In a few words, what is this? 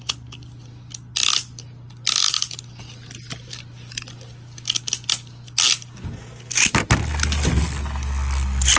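spinning top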